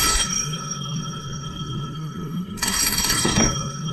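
Telephone bell ringing with a rapid trill. One ring ends about half a second in, and a second ring comes nearly three seconds in.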